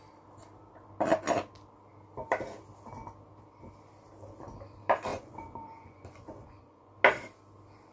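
Kitchen knife chopping cucumber on a wooden cutting board: sharp knocks of the blade on the board at uneven intervals, a second or two apart.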